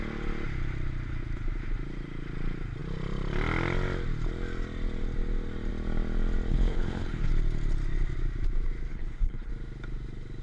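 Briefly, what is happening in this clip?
125cc pit bike engine being ridden hard, its revs rising and falling as the throttle is worked.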